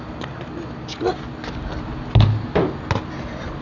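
A single sharp thump a little past the middle, followed by a couple of lighter clicks, over faint outdoor background.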